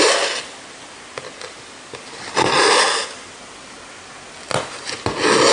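Silk embroidery thread drawn through cross-stitch fabric with a soft rasping swish, three pulls about two and a half seconds apart. Short sharp ticks of the needle going through the fabric come between the pulls.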